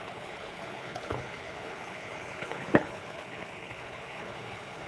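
Thick tomato-cashew masala gravy with cucumber pieces simmering in ghee in a kadhai over a low gas flame: a steady sizzle with a few sharp pops, the loudest about three seconds in.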